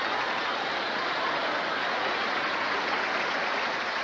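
Studio audience laughing and applauding in one steady, unbroken roar.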